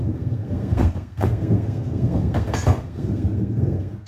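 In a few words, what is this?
skateboard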